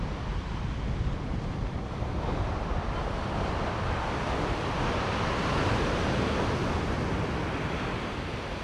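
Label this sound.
ocean surf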